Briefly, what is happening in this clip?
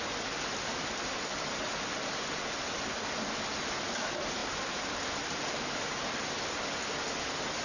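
Steady rain falling: an even hiss with a few louder drops here and there.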